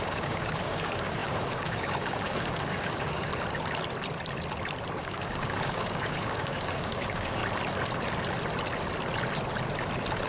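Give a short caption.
Steady trickle and splash of water running into an aquarium, as from its filter outflow.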